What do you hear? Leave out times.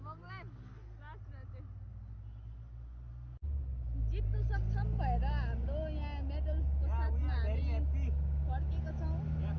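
A utility jeep's engine idling under people's voices.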